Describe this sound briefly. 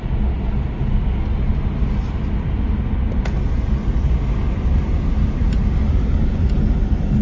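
Car driving at highway speed, heard inside the cabin from the back seat: steady road and wind noise with a strong low rumble.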